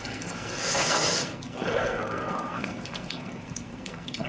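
Chopsticks stirring and lifting wet, sauce-coated noodles, with small clicks and a short breathy hiss about a second in.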